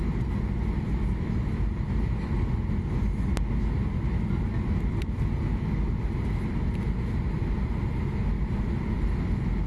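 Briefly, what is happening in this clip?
Boeing 737-800 cabin noise on approach: a loud, steady rumble of its CFM56 jet engines and rushing airflow, heard through the fuselage from a seat over the wing, with a faint steady whine above it.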